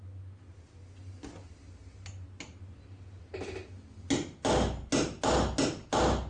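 Hammer striking a steel pin punch: about six sharp metal-on-metal blows in quick succession, starting about four seconds in, after a few light clicks of steel parts being handled. The blows drive out a straight pin pressed tightly into the steel arm of a clamp knurler.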